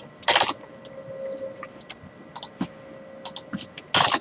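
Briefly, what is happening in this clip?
Computer keyboard being typed on: scattered single keystrokes and short bursts of keys.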